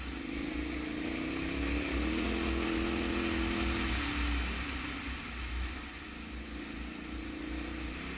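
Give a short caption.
KTM 990 Adventure's V-twin engine pulling the loaded bike uphill on a loose rocky track.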